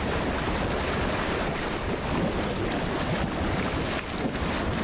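Small motorboat pulling away, its engine running and its propeller wash churning the water, with wind rumbling on the microphone. The sound is steady and loud throughout.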